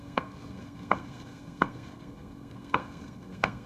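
A chef's knife slicing kielbasa on a cutting board. The blade knocks sharply against the board five times, about one knock every 0.7 seconds, with a slightly longer gap before the fourth.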